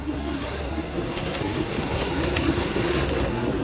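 Steady low machine hum with a faint steady tone over light hiss; no welding arc is running.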